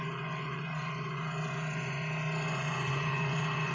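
Running desktop computer, its CPU cooler and case fans giving a steady hum with a strong low drone.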